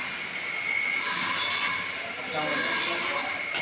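Metallic squeal of a steel blade scraping along a steel drum, swelling and fading in waves, with a knock at the start.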